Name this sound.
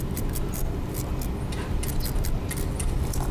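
knife cutting onion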